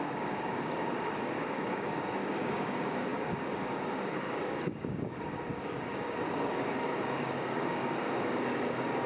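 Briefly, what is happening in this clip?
Kelana Jaya Line light-rail train at a station platform, with the steady rumble and hum of the train.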